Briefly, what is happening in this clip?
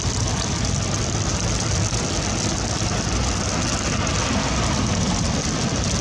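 Steady hiss of wet snow falling onto river water and stones, over a low rumble.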